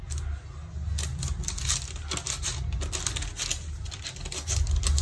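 Parchment paper crinkling and rustling as it is handled, a dense run of quick, crisp crackles, over a steady low hum.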